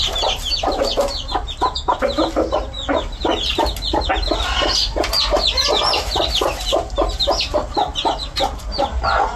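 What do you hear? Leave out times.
Sussex bantam chicks peeping constantly while the adult hen and cock cluck around them at the feed, a flock of many quick short calls.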